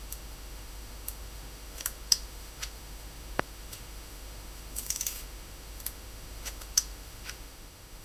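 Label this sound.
lead-forming tool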